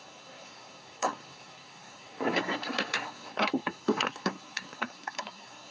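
Clicks at a computer keyboard and mouse: one sharp click about a second in, then an irregular run of about a dozen quick clicks over the next three seconds.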